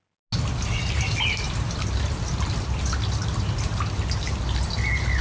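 Outdoor garden ambience that begins after a brief silence: a steady low rumble with small dripping, trickling sounds and a few short bird chirps about half a second in and again near the end.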